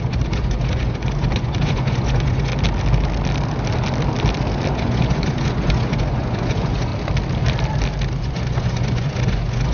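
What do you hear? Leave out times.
Road bike rattling hard over cobblestones: a dense, steady clatter of the frame, wheels and bars, with rushing wind noise.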